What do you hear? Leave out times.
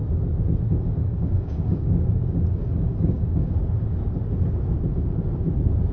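1972 MAN GTW 72 car of the Wuppertal suspension railway, heard from inside, running along its overhead rail: a steady low rumble of the electric car that grows louder as it gathers speed.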